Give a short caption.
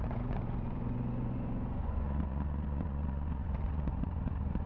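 Yamaha Super Tenere's parallel-twin engine heard onboard, its note stepping up and down in pitch again and again as the rider opens and closes the throttle through a run of bends.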